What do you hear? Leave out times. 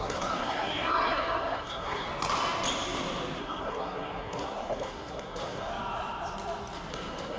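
Badminton rally: racket strings striking a shuttlecock in sharp, irregular cracks, with footfalls on the court floor, over voices in a large hall.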